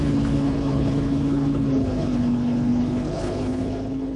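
Turbocharged 5.3 LS V8 of a 1993 Chevy 1500 pickup held at high revs, its pitch dipping about halfway through and climbing back a second later.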